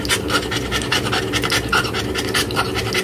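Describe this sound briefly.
Cocker spaniel panting.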